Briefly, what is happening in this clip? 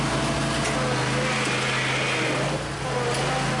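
Riding lawn tractor engine running steadily under load as the tractor pushes snow with its front blade.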